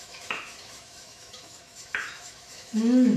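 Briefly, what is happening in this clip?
A wire whisk stirring and scraping round a stainless steel mixing bowl of evaporated and condensed milk, with occasional sharp clinks of the wires on the metal.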